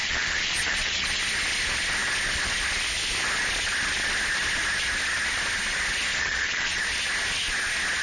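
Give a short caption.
Steady rushing hiss of wind and a snowmobile running at speed, as picked up by a camera mounted on the moving sled. It holds an even level throughout, with a constant high whine and a low rumble under the hiss.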